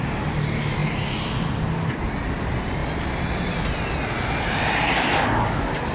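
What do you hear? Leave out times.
Busy city road traffic.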